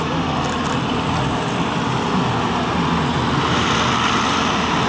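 Light aircraft piston engines and propellers running at taxi power, a steady drone that grows louder about two-thirds through as one plane comes close.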